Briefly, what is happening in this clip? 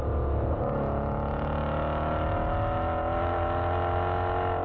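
2017 Shelby GT350's 5.2-litre flat-plane-crank V8, heard through an exhaust microphone, pulling hard at full throttle on track. The engine note climbs steadily in pitch.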